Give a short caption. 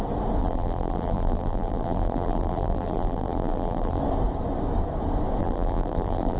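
Steady drone of engine and tyre noise inside a vehicle's cabin cruising at highway speed, about 90 km/h. The sound is mostly deep rumble with little hiss.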